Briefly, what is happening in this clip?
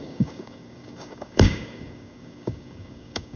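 Hatchet chopping firewood on a wooden chopping block.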